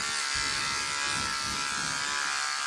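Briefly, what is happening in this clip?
Electric hair clippers running steadily while they trim short hair around and behind the ear, touching up spots missed in a buzz cut.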